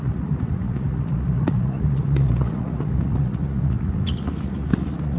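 Tennis rally on a hard court: sharp pops of racket strings on the ball and bounces, a couple of seconds apart, over a steady low rumble and hum.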